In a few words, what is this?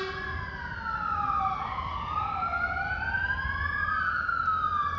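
fire engine siren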